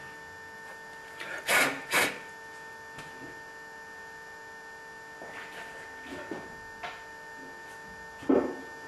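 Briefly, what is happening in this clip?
Sharp metallic clicks and knocks from handling a workpiece in a stopped metal lathe's three-jaw chuck.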